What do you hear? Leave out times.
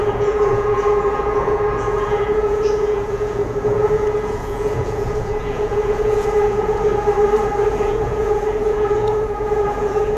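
Bangkok BTS Skytrain running, heard from inside the carriage: a steady rumble of running noise with a constant whine and its overtones above it.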